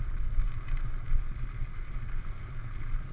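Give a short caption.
Mountain bike riding down a gravel trail, picked up on a GoPro: a steady rush of tyre rumble and wind noise on the camera's microphone.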